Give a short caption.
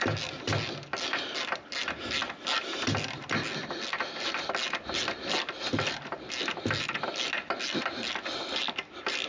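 Hand ratchet wrench clicking steadily as new bolts are run in on an engine's aftercooler housing.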